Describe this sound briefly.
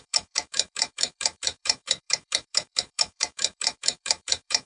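Clock-style ticking of a countdown timer: sharp, even ticks in an unbroken steady rhythm.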